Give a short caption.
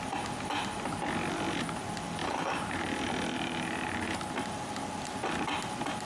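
Home-built RepStrap 3D printer printing: its stepper motors give a thin steady whine under a constant fan hiss, with frequent sharp, irregular clicks and ticks as the print head moves and changes direction.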